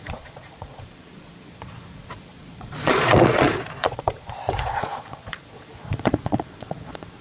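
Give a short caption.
Handling noise from a laptop being moved on a wooden table.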